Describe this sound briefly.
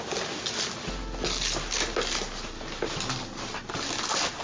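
Fabric rustling and scattered small plastic clicks and knocks as a bassinet's quilted liner and its white plastic clip pieces are handled and fitted onto the frame.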